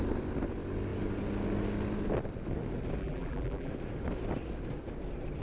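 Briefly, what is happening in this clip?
Motorcycle engine running while riding, its pitch climbing again and again as it accelerates, over steady wind and road noise, with a few short knocks.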